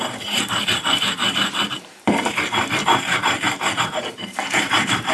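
Stone grinding on a flat grinding stone (sil): a stone roller scraped back and forth over wet green onion, rubbing stone on stone at about three strokes a second. The strokes stop briefly about two seconds in and start again sharply.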